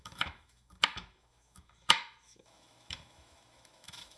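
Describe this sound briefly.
Chef's knife chopping broccoli and onion on a wooden cutting board, sharp separate chops at an uneven pace.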